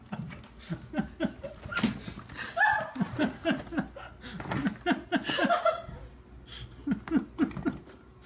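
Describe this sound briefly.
Repeated bursts of laughter in quick ha-ha-ha runs, heard several times, over scattered knocks and rattles of toys being shifted about in a plastic toy chest.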